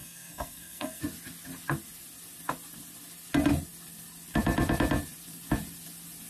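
A plastic spoon stirring through a thin sauce in a nonstick skillet, knocking and scraping against the pan now and then. A louder clatter comes about three seconds in, then a quick run of about eight taps. The stirring stops about five and a half seconds in.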